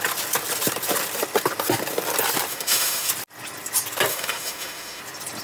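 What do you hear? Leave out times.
Clear plastic wrapping crinkling and rustling as a spin bike is pulled out of it, with a few sharp knocks from the bike's frame.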